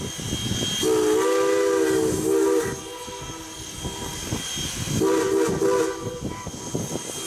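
Steam locomotive's chime whistle blowing several notes at once: a long blast about a second in, a short one right after it, then another blast of about a second near the end, over the rumble of the moving train.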